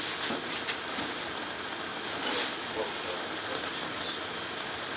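Curry sauce cooking in a pan over a gas flame: a steady sizzling hiss, with a few light clinks in the first seconds.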